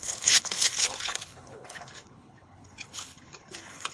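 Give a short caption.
Small hand shovel scraping and digging into loose soil and dry leaves, in irregular scratchy crunching bursts.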